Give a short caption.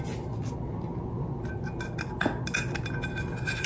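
Blue painter's tape being peeled off a glitter-coated stainless steel tumbler: faint scattered crackles and small clicks.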